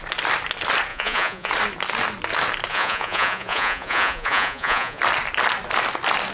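A cinema audience applauding, clapping together in a steady rhythm of about two and a half claps a second.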